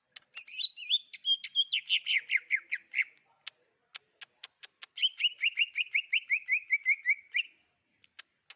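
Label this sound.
leafbird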